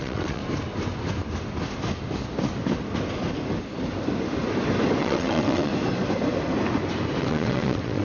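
Double-stack intermodal well cars of a CSX freight train rolling past close by: a loud, steady rolling noise with wheels clicking repeatedly over the rails.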